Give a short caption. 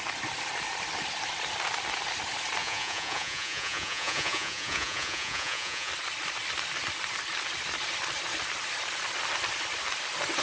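Rajdhani Express train running at high speed, heard from inside a coach by the window: a steady rumble and rush of wheels on rails and passing air.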